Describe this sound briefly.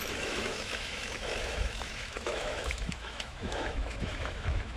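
Mountain bike ridden over dirt singletrack: steady tyre and trail noise, with the chain and frame rattling in scattered small clicks and knocks.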